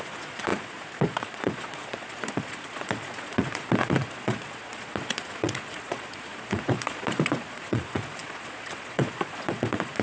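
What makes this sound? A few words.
dripping water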